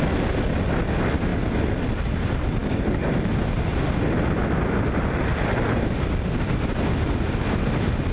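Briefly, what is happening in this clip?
Freefall wind rushing over the microphone in a steady, loud rush.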